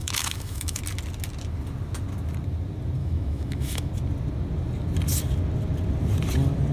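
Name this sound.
card pack wrapper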